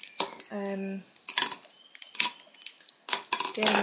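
Plastic pens being dropped into hard plastic beakers, a string of light clicks and knocks as they hit the cups. A short steady pitched sound comes about a second in and again near the end.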